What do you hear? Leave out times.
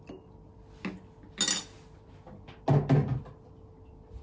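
A few separate knocks and clinks as a plastic measuring spoon and small glass jar are handled and set down on a wooden table.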